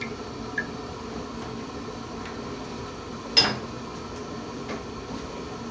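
A single sharp metallic clink against a large aluminium cooking pot about three and a half seconds in, with a few faint ticks before it, over a steady low hum.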